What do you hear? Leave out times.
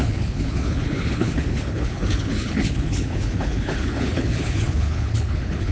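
A train rolling past with a steady heavy rumble of wheels on rail, and sharper clicks in the later part as the wheels cross rail joints.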